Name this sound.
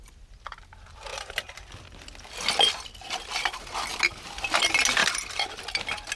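glass rubbish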